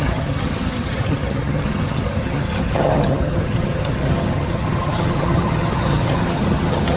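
Wind rumbling on an action camera's microphone over open water, louder from about three seconds in, with a faint steady hum underneath.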